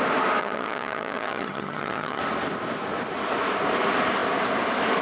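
Airbus A380's four turbofan engines, a loud, steady rushing jet noise as the airliner flies past close by; the noise eases a little about one and a half seconds in, then builds again.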